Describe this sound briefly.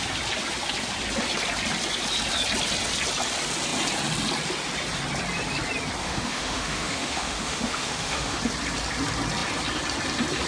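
Steady trickle of running water from a garden pond.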